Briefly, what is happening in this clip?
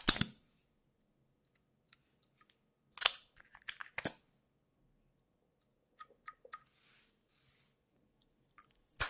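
Bursts of crackly, crunchy handling noise with quiet gaps between: glitter shaken from a plastic jar and pattering onto clear slime in a glass dish.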